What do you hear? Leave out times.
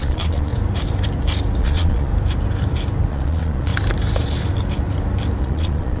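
Close-up eating sounds: coleslaw being chewed and crunched, with many small irregular mouth clicks, and now and then a fork scraping the small plastic cup. A steady low hum runs underneath.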